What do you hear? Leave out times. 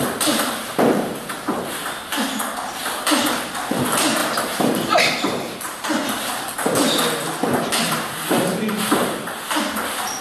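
Table tennis rally.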